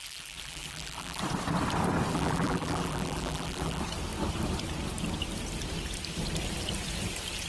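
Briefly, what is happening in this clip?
Gentle rain falling on a lake, a steady hiss with scattered drop ticks, under distant thunder.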